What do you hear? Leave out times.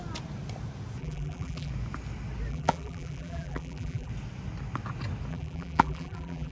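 Tennis rally on a hard court: racket strings striking the ball.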